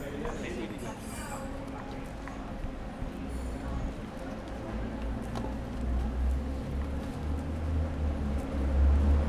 Soundscapes > Urban
City center street - Turin
Evening recording of a street in the center of Turin, with vehicles and people passing in the background. Recorded with a Zoom h1essential.